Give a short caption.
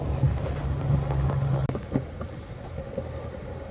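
Skateboard wheels rolling over smooth concrete: a steady low rumble with scattered clicks as the wheels cross joints in the floor.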